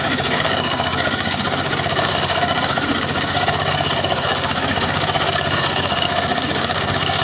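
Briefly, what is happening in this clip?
Single-cylinder diesel power tiller running steadily and working hard under load, pulling a loaded trolley through mud.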